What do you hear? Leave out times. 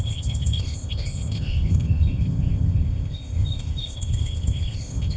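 Birds singing.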